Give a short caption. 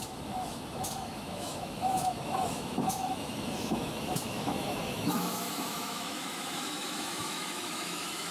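GWR Manor class 4-6-0 steam locomotive 'Dinmore Manor' coming slowly alongside, with spaced clanks and knocks from its wheels and a brief squeal.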